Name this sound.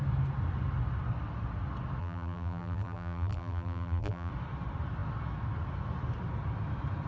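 machinery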